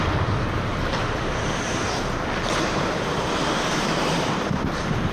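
Ice hockey play: a steady scrape and hiss of skates on the ice, broken by a few sharp knocks of sticks and puck, with a dull thud just after the start and two quick clicks near the end.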